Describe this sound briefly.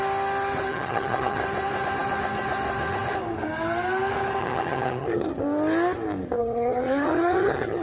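Nissan Skyline sedan's engine revving hard through a smoky wheelspin burnout.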